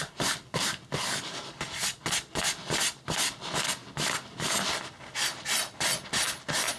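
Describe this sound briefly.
Yanagiba knife blade stropped on folded newspaper.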